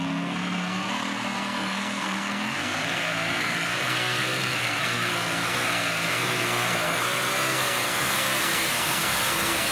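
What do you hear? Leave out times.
Modified pulling tractor's V8 at full throttle under the load of the sled.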